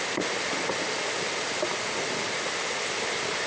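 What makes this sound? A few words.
spatula stirring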